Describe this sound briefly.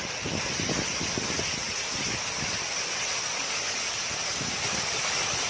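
Artificial waterfall pouring and splashing over sculpted rock.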